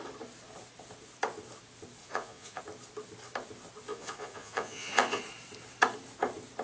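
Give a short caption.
Flat-blade screwdriver turning screws out of a model airplane's plastic engine mounts: irregular small clicks and ticks as the blade works in the screw heads and the hand regrips the handle.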